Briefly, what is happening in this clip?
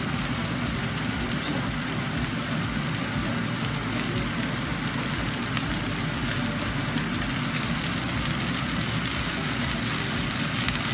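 Chicken pieces in a brown sauce sizzling steadily in a nonstick saucepan on the stove.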